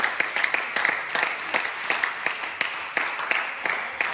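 A small crowd of spectators clapping after a table tennis point won, the applause slowly dying down.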